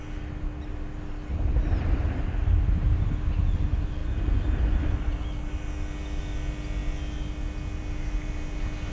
Kopli, Tallinn, Estonia - transformer hous
Transformer drone with trams, trains, birds and distant thunder. Soundfield mic, stereo decode
Harju maakond, Eesti, 9 July 2011, 16:15